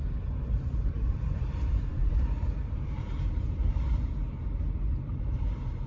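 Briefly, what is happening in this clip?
Steady low rumble of a car being driven slowly on town streets, heard from inside the cabin.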